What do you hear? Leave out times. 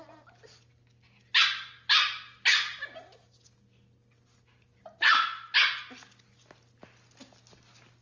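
Two West Highland White Terrier puppies barking as they play-fight.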